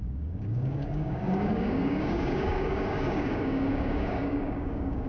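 Maserati GranTurismo S's 4.7-litre V8, straight-piped with an X-pipe, accelerating hard, heard from inside the cabin. The engine note climbs steeply for about two seconds, dips briefly about three seconds in, then holds at a steady high pitch.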